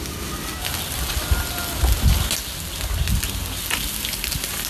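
Skewered meat grilling over charcoal embers: a steady sizzle with scattered crackles and pops. A low rumble comes in about two seconds in and lasts for a second or so.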